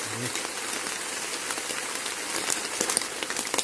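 Rain falling on a nylon tent, heard from inside: a steady patter with scattered sharper drop hits.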